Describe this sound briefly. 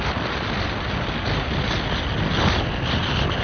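Wind rushing over a phone microphone with the steady road noise of a car driving along.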